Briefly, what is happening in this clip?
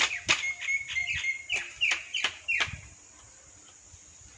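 Machete strikes on bamboo: two sharp chops.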